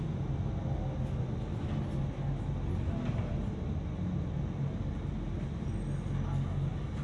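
City bus running, heard on board: a steady low engine hum with road and cabin noise.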